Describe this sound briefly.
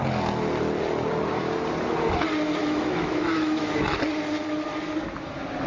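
Sports racing cars passing at speed at the finish line, several engine notes each falling in pitch as a car goes by.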